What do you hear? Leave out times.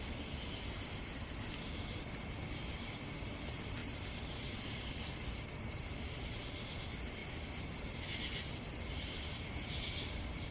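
Steady high-pitched chorus of crickets calling at night.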